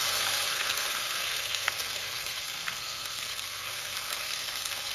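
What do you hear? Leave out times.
Chopped onion and garlic sizzling steadily in hot oil in a frying pan.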